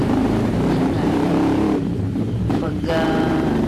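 A motor engine running steadily and loudly close by, a dense low drone, with a short bit of speech over it near the end.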